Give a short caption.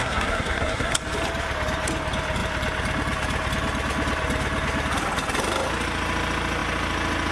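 John Deere 318 garden tractor's two-cylinder Onan engine running steadily.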